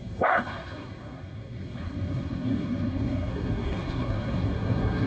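A dog gives one short, sharp bark about half a second in, followed by wind and water noise that grows louder toward the end.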